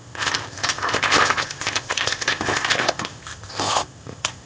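Plastic snack pouch crinkling as it is handled and pulled open, in irregular bursts that stop about four seconds in.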